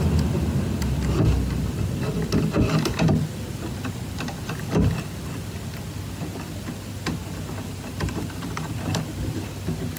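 Light clicks and taps of plastic three-wire sensor connectors and cables being handled and pushed into the ports of a VEX V5 robot brain, a handful of them, the loudest about four and a half seconds in.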